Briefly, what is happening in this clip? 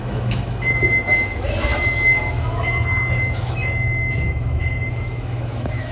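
Hitachi passenger lift car.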